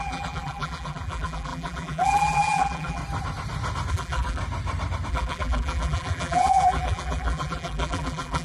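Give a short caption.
Steam whistle of locomotive 310.0134, a small ČSD class 310.0 tank engine, sounding on the approach.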